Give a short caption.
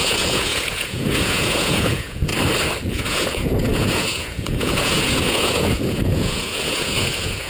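Telemark skis scraping and hissing over snow through a run of turns, the noise swelling and easing with each turn.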